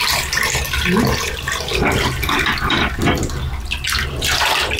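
Tap water running into an enamel pot while a hand swishes precooked pozole hominy to rinse it, with irregular splashing and trickling.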